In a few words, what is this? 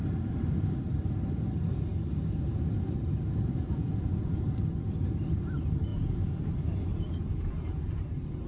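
airliner cabin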